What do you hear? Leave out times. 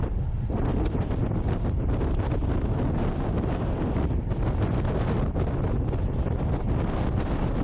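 Loud, steady wind rushing over the camera microphone from riding a road bike at speed.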